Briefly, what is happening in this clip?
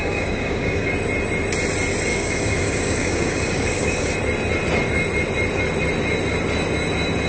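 A train running.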